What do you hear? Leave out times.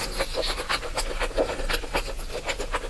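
Crunching bites and chewing of crispy sauce-coated fried chicken, a dense run of crisp crackles.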